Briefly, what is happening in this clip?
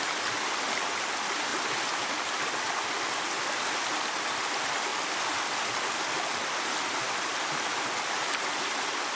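Steady rushing of running stream water, an even noise with no breaks.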